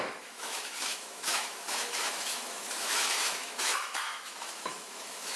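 Aluminium foil crinkling and tearing as it is cut and peeled open around a baked pork loin in a roasting tray, in irregular crackly bursts, with a knife scraping against the foil.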